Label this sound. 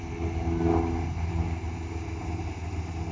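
engine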